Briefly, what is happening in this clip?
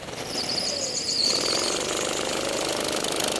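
Racing go-kart engine heard from the driver's seat. It revs up repeatedly along the straights and falls away into the corners, with a few brief high squeals in the turns.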